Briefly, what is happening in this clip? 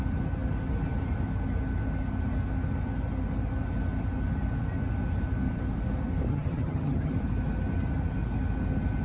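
Cabin noise on board a Volvo B5TL double-decker bus cruising at a steady speed: the four-cylinder diesel's drone and tyre and road roar, with a steady high whine running through it.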